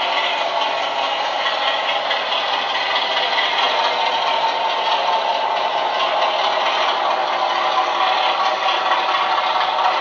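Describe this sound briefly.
Heljan model of a BR Class 33 diesel locomotive with a Loksound 4 sound decoder playing the Class 33's Sulzer diesel engine sound through a small speaker as the locomotive pulls a train of empty tank wagons, along with the rattle and clatter of the model train running on the track. The sound grows slowly louder as the train comes closer.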